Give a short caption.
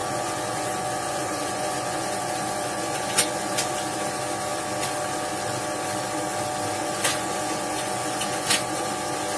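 Scheppach DP19 Vario bench drill press running steadily on its first start-up, its motor humming and whining with several tones held level.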